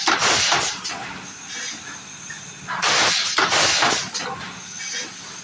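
Plastic-bottle blow moulding machine cycling: two loud bursts of compressed-air hiss and bottle clatter, about three seconds apart, as each row of blown bottles is pushed out of the mould, over a low steady machine hum.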